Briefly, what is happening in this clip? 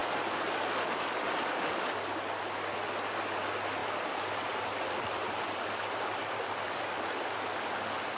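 Shallow river water running over rocks, a steady rush of water.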